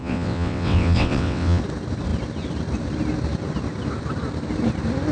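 A flock of young chickens, with a turkey among them, softly clucking and calling while feeding, with a few sharp knocks about a second in.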